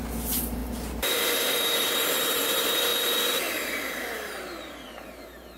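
Electric hand mixer whipping egg whites and sugar into meringue. It starts abruptly about a second in and runs steadily with a high whine, then is cut off and winds down with a falling pitch, fading away.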